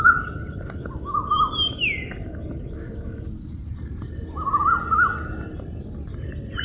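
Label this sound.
bird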